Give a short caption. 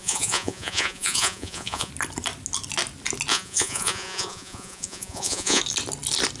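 Close-miked chewing of raw seafood.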